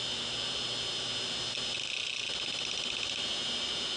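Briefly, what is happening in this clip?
Opened hard disk drive powering up.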